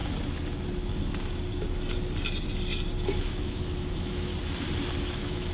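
A hand rummaging among folded paper slips in a glass bowl, with faint rustling and a few light ticks against the glass about one and a half to two and a half seconds in, over a steady low hum.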